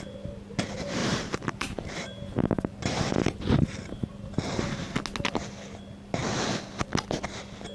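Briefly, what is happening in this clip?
Metal fork pressing into and breaking up packed kinetic sand, making many irregular crunches and crackles, a few of them much louder than the rest.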